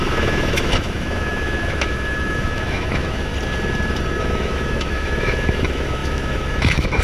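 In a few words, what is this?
helicopter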